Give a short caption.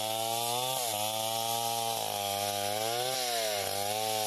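Stihl MS070, a big single-cylinder two-stroke chainsaw, running at high revs while ripping lengthwise along a coconut palm log.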